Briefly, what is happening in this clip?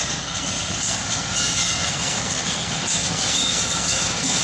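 Diesel locomotive hauling a passenger train as it approaches, its engine rumbling steadily and growing slightly louder.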